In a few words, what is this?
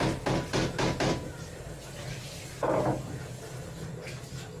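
kitchen utensils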